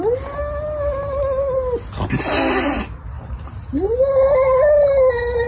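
Domestic cat giving two long, drawn-out warning yowls at what it takes for a rival cat, its own reflection, with a short hiss between them. Each yowl rises at the start and then holds steady.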